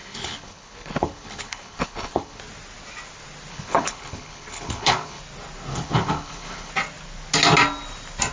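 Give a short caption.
Metal clinks and knocks of a spanner working a gas pipe's nut onto a gas stove's inlet fitting.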